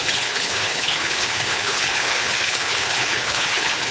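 Saltfish and vegetables frying in a pan, giving a steady, even sizzle.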